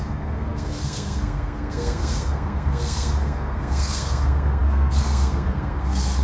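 Repeated short pulses of high-pitched hissing, roughly one or two a second, over a steady low rumble.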